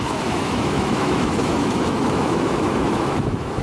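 Ocean surf breaking and washing up a beach of rounded cobbles in a steady rush, with wind on the microphone.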